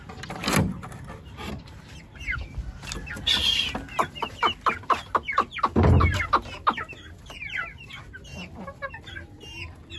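A flock of chickens clucking and calling in short, scattered notes. A sharp knock comes about half a second in, and a run of quick clicks and thumps follows between about three and a half and six and a half seconds in, the loudest near the end of that run.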